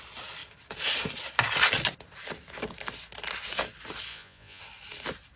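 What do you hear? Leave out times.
Die-cut stickers and decorative paper sheets handled and shuffled by hand, giving irregular crinkling, rustling and light paper clicks.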